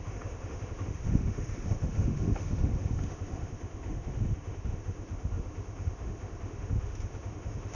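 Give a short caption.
Motorcycle riding slowly over a rough, wet dirt track, its engine running under a dense, uneven low rumble that shifts in loudness.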